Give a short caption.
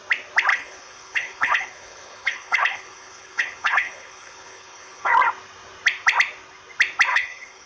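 Quail calling over and over.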